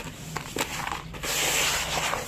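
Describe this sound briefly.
Bare hands crumbling and working damp cement-sand mix in a tub, with gritty scraping.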